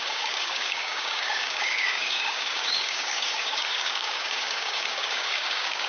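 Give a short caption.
A small stream running over rocks: a steady, even rush of water.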